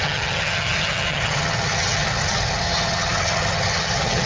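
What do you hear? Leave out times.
Skid steer engine running steadily while the loader lifts a load on its pallet forks.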